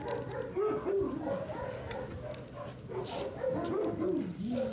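A dog whining and yipping in short cries that bend up and down in pitch, a cluster about a second in and more from about four seconds in.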